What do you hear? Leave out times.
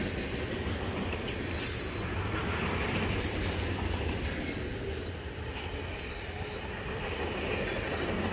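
Freight cars of a trash train rolling past on steel wheels: a steady heavy rumble with the clatter of wheels over the rail joints.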